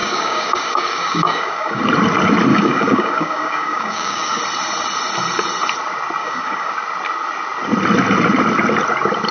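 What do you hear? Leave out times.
Scuba diver breathing through a regulator underwater.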